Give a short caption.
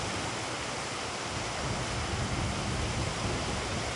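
Heavy rain pouring steadily onto pavement and puddles, a dense even hiss.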